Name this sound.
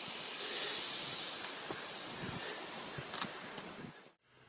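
hiss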